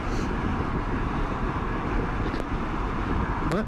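Wind rushing and buffeting over the microphone of a motorcycle riding at highway speed in strong, gusty wind, with road noise underneath; a steady, dense rush with no distinct engine note.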